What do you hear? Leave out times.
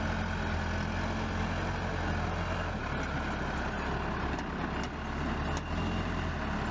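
Case 580M backhoe's four-cylinder diesel engine running steadily, its speed stepping up and down a few times.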